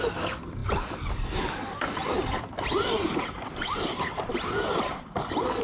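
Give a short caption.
Arrma Outcast 4S radio-controlled stunt truck's brushless electric motor whining, its pitch rising and falling again and again as the throttle is worked, with scattered clicks and knocks from the truck on the dirt.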